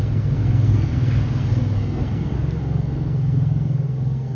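An engine running at a low, steady speed, its pitch lifting slightly about three seconds in.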